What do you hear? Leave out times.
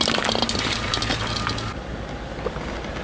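A car tyre crushing small objects.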